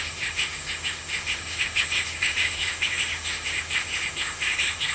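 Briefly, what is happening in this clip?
A dense, steady chorus of rapid, high-pitched pulsing animal calls, running without a break.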